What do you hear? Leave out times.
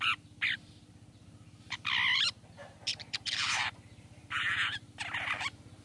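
Long-tailed shrike (cendet) calling: a long run of short, sharp, harsh 'toet' notes.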